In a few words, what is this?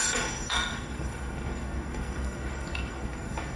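cutlery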